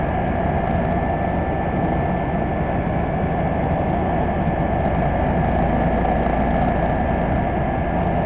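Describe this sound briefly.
Cabin noise of a Messerschmitt-Bölkow-Blohm BO 105 twin-turbine helicopter in flight: steady engine and rotor-transmission noise with a low rumble and a thin, steady high whine.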